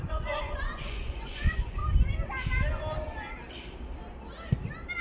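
Children's voices shouting and calling across a youth football pitch, several overlapping, with a single sharp thump about four and a half seconds in.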